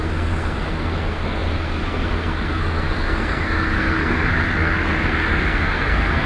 內灣大橋, Hengshan Township - next to the bridge
On the bridge, Traffic sound, stream